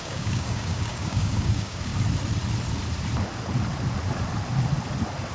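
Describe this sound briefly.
Stream water rushing and splashing over boulders in small cascades: a steady, deep rumble with a hiss of spray.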